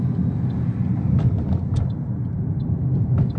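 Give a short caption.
Steady road and engine rumble heard inside a moving Toyota Corolla's cabin.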